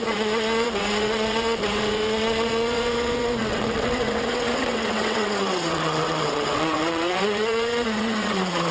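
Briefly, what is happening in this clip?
KZ2 shifter kart's 125 cc single-cylinder two-stroke engine at racing speed, heard on board: the revs climb hard on the straights and drop back for the corners, over and over through the lap.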